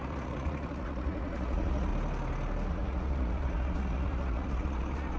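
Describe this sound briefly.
Heavy truck engine running steadily with a deep rumble as the truck drives off.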